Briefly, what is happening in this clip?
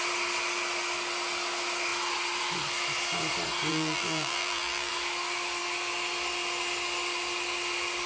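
Handheld hair dryer blowing steadily, a constant rushing of air over a steady motor hum, used to push wet acrylic paint outward into a bloom.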